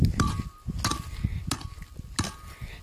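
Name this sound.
digging pick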